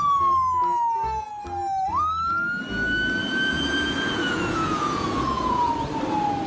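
Fire truck siren wailing: the pitch falls over about two seconds, jumps back up, climbs slowly and falls again near the end. A rumble of engine and traffic sits beneath it from about two and a half seconds in.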